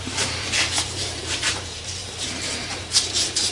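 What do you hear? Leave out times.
A cloth rubbing over a steel slide from a DeWalt DW733 thickness planer as it is wiped clean, with light handling clicks and taps from the metal bar.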